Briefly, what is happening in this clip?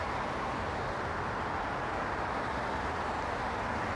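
Street traffic.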